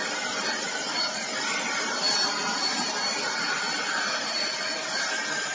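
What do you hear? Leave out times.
Handheld vacuum cleaner running steadily with a high whine as its nozzle sucks dust off an electric fan's wire guard, with a few faint knocks.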